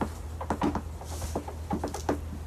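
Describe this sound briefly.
Markers writing on handheld boards: a quick, irregular run of short strokes and small taps.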